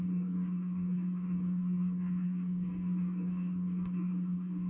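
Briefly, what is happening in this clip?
Steady low electrical hum, unchanging throughout, with a few faint clicks.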